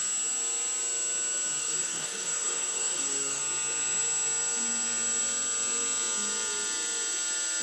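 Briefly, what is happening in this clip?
MPCNC router cutting craft foam: its Emax 2822 brushless motor, used as the spindle at about 6000 rpm, whines steadily and high, while the machine's stepper motors hum underneath, jumping between pitches in steps as the tool changes direction and speed.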